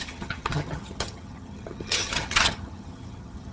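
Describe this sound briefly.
Glossy magazine paper being handled.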